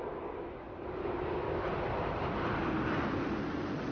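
Space Shuttle orbiter Columbia gliding low over the runway just before touchdown: a steady rushing roar of air over the unpowered orbiter, with a tone in it that slowly falls in pitch as it moves away.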